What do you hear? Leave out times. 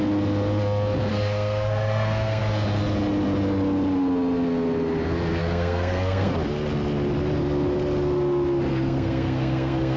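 Ducati Panigale V4 engine through an Akrapovic GP exhaust, running under way with its note rising and falling as the throttle opens and closes and the gears change.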